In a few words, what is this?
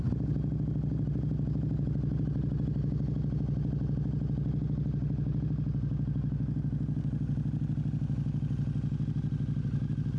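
motorcycle engine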